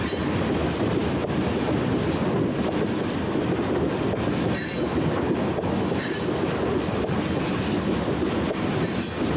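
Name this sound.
freight train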